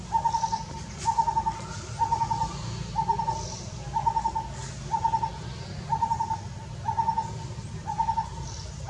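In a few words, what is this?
bird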